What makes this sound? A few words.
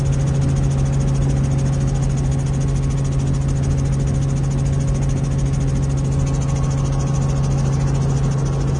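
helicopter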